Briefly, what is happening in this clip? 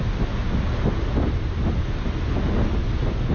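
Steady wind buffeting the microphone on the open deck of a ferry under way, over a constant rush of sea water along the hull.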